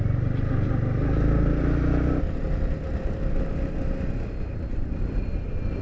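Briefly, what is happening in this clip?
Yamaha MT-15 motorcycle's single-cylinder engine running on the move, with wind and road noise.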